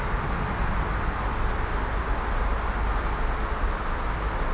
forest near Bonaforth, Deutschland. Tunnel under railway, shotguns - Tunnel under railway - shotguns
small tunnel under railroad with strange resonance, 35 meters long, 1,5 meter wide, at one end 3 meters high, other end 1.6 meters high. Recorded using 2 shotgun microphones: right channel at one end pointing to the forest, left channel at the other end pointing inside the tunnel.